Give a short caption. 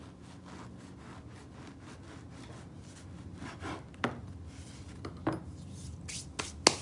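Bread knife sawing through crusty loaves on a wooden board, the blade rasping through the crust in quick repeated strokes.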